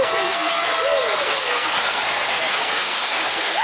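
Crowd of football fans cheering and applauding, with scattered whoops and yells and one loud whoop near the end.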